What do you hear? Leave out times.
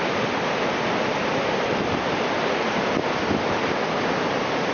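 Storm surf breaking on a sandy beach, mixed with wind buffeting the microphone: a loud, steady rushing noise.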